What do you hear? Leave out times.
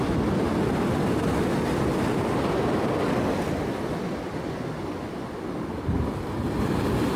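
Sea surf breaking and washing over rocks along the shore.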